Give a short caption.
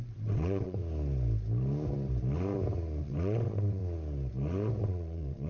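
Volkswagen MK7 GTI's 2.0-litre turbocharged four-cylinder idling shortly after a cold start, heard through a titanium cat-back exhaust and high-flow catted downpipe.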